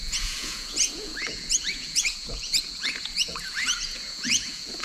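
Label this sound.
birds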